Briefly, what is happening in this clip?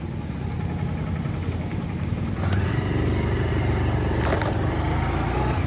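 Motor vehicle engine running close by: a steady low rumble.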